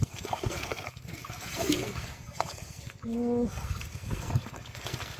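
Hands sloshing and splashing in shallow muddy water while grabbing a catfish, an irregular wet churning.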